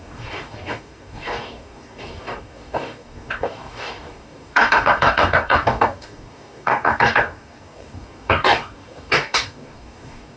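A kitchen utensil clattering rapidly against a pot or bowl, about eight strikes a second for a second and a half. A shorter run follows, then a few single knocks near the end.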